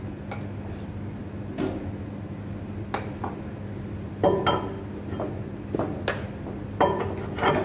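Irregular metal clinks and knocks, about ten in all and loudest around the middle, as hands work at the mounting flange of a vertical electric motor on a stainless-steel mixer, over a steady low hum.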